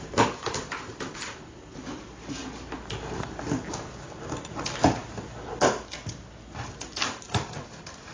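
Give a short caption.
Scissors slitting the packing tape along a cardboard box's seam: a run of irregular crackling snips and scrapes of blade on tape and cardboard.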